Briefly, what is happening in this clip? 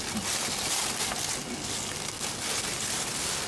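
Egg-battered, floured pork neck frying in plenty of oil in a pan.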